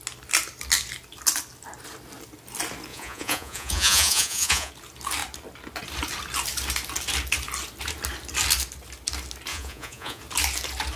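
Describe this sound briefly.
Chewing and crunching of tortilla chips in taco salad: irregular crisp crackles and clicks.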